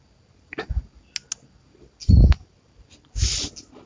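Plastic drawing scale being shifted across drawing paper and set down: a few light clicks, a louder knock about halfway through, then a brief scratchy rustle on the paper near the end.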